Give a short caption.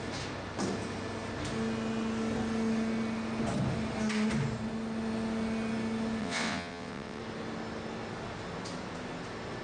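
Injection moulding machines running.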